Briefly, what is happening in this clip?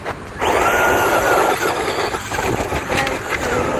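Traxxas Slash 2WD RC truck driving over dirt, its motor giving a faint whine that drifts up and down in pitch over a steady rushing noise.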